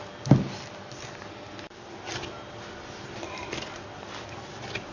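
A hand mixing flour into a soft yeast dough in a bowl and kneading it: faint rustling and squishing, with one soft thump about half a second in.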